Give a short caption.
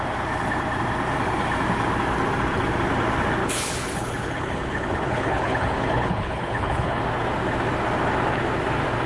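Semi truck's diesel engine idling steadily.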